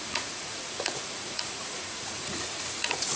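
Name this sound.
chinchilla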